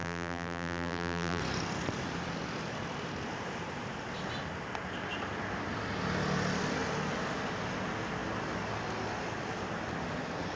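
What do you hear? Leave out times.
Road traffic on a wide multi-lane road: cars, trucks and motorcycles passing one after another in a steady wash of engine and tyre noise. It swells several times as vehicles go by close.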